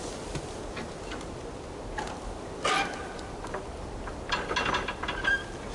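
A few sharp metallic clicks and clinks over a low, steady background: one about three seconds in, then a quick cluster near the end.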